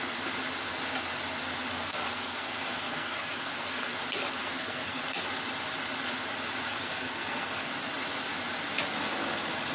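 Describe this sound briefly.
Bacon and eggplant slices sizzling steadily in a pot while being stirred with wooden chopsticks, with irregular sharp clicks of the chopsticks striking the pot.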